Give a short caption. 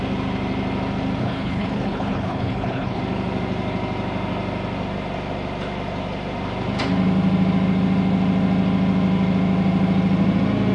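Toyota forklift engine running steadily, its level and pitch shifting a few times as it works.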